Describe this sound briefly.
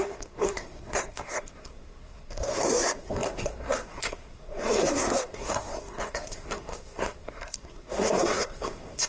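Close-miked eating of chewy spicy cold noodles: steady wet chewing with many small clicks, broken by about five loud slurps of noodles.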